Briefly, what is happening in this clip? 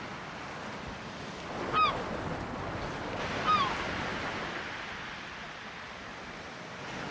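Sea surf and wind as a steady wash of noise.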